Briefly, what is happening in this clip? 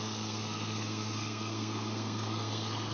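Plasser & Theurer 09-32 CSM continuous-action tamping machine running while it tamps the track.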